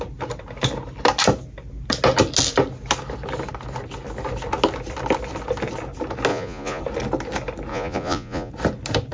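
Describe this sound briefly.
Hard plastic parts of a Dyson Pure Cool Me BP01 fan being handled and pulled apart during disassembly: irregular clicks, knocks and scraping of the plastic housing and base.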